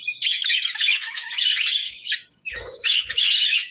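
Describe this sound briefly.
A flock of budgerigars chattering and warbling, a busy stream of chirps and squawks that breaks off only for brief pauses. A few brief low thumps come through here and there.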